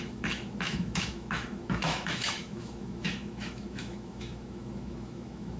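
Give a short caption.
Cat pawing and clawing at a plastic storage bin.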